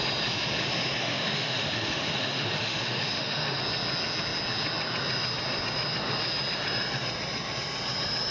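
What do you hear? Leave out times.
Aérospatiale AS-330 Puma helicopter's twin turboshaft engines and rotor running, with a steady high turbine whine over the rotor noise.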